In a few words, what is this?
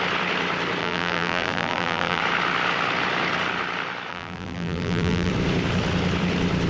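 aircraft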